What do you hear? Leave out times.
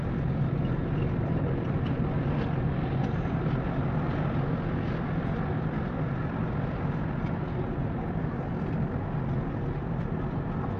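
Steady outdoor background rumble with a low hum underneath, getting gradually a little quieter, with no distinct events.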